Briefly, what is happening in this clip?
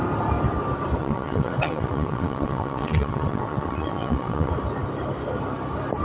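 A motorbike riding along a road: a steady low engine rumble mixed with wind rush on the microphone.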